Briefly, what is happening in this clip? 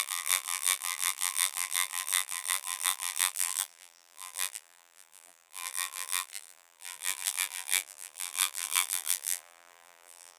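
Folding hand saw cutting through a bamboo pole with quick back-and-forth strokes, in several spells with short pauses.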